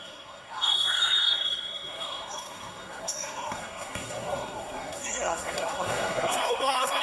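Referee's whistle blown about half a second in and held for roughly a second and a half, followed by several people calling out and a basketball bouncing on the hall floor, all echoing in the large gym.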